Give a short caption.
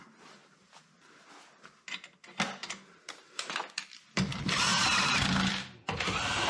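Light metallic clicks and taps as wheel nuts are fitted by hand onto the wheel studs.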